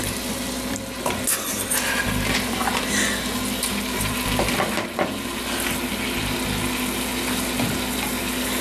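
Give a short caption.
Chicken wings sizzling in a hot stainless steel pan, a steady frying hiss.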